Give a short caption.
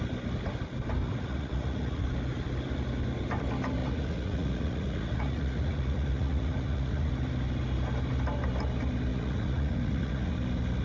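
Yanmar B2-5 mini excavator's 1.1 L three-cylinder diesel engine running steadily while the hydraulic boom and bucket are worked.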